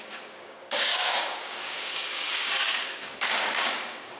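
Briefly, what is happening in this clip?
Steel smoothing blade scraping wet filler across a wall in about a dozen strokes. Each stroke swells into a scrape and ends in a sharp click as the blade comes off or is knocked.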